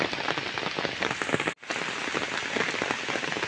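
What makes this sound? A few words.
rain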